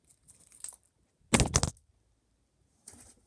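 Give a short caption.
Scattered crackly handling noises close to a phone's microphone.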